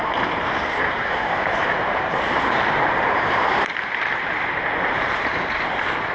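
Ice hockey practice in an echoing rink: a steady hissing wash of skates on ice and hall noise, with one sharp crack about four seconds in.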